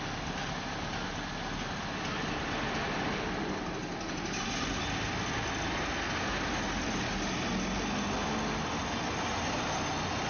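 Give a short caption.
1926 Ford Model T's four-cylinder engine running as the car drives off at low speed.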